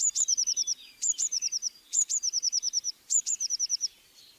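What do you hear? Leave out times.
Small songbirds calling: first a series of loud, high, rapid chattering bursts.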